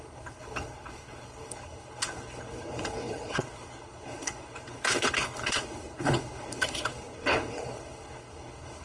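Hard plastic Kyutama toy capsules being handled: a single click, then about halfway through a quick cluster of sharp clicks and rattles, followed by a few more clicks.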